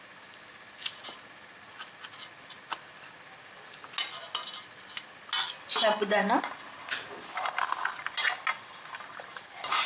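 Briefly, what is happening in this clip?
Fingers crumbling boiled potato on a steel plate, with scattered light taps and scrapes against the metal.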